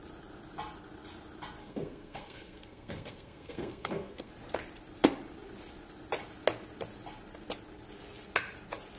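Sheets of paper being handled and shuffled on a metal machine bed: rustling with irregular sharp clicks and knocks, the loudest about midway, over a steady low hum.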